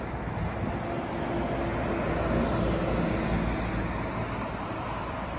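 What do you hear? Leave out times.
Loud, steady road traffic noise, with a constant low engine hum.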